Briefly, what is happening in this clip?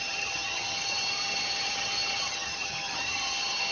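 CNC Shark router cutting into a wooden door panel: the router spindle runs with a steady whine over the hiss of the bit in the wood.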